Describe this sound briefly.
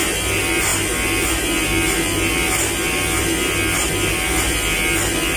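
Electric hair clippers running steadily while cutting hair at the back and side of the head.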